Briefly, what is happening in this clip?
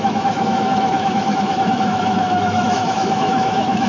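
Crawler compost turner's 130 hp engine running steadily as the machine straddles and turns a compost windrow.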